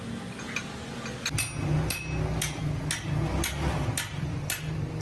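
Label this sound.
hammer and chisel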